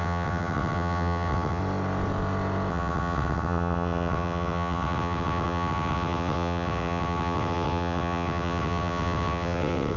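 Petrol leaf blower running at full throttle, a loud, steady engine note with air rushing from the nozzle as it blows straw dust and chaff off a round baler. Near the end the throttle is eased and the engine note drops and wavers.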